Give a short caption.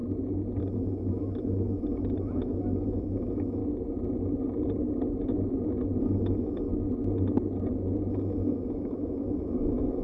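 Steady wind rush and road rumble from a bicycle and Weehoo trailer bike rolling along a paved road, with three sharp clicks spread through it.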